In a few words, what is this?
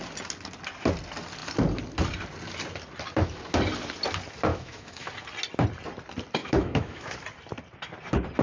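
sledgehammer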